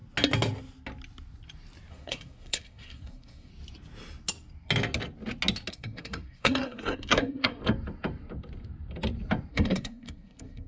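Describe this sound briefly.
Ratchet wrench clicking as it tightens a 14 mm suspension bolt.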